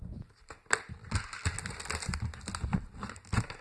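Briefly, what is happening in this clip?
Handling noise on a phone's microphone: irregular taps, rubs and crackles as the phone is moved with its lens covered.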